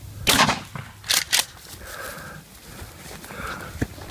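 Remington 870 12-gauge pump shotgun firing 00 buckshot twice, about four seconds apart. Each shot is followed within a second by a quick pair of clacks as the pump is worked to chamber the next shell.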